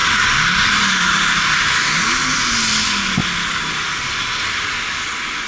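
C-130J Super Hercules' four turboprop engines running on the ground: a steady rushing hiss of propellers and turbines that gradually fades. A single sharp click comes about three seconds in.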